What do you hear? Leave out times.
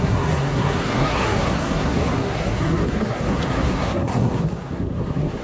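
Street traffic noise: engines and tyres of passing cars and vans.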